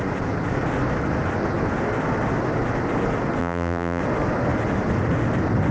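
Steady low rumbling noise with no distinct events, a little louder near the end.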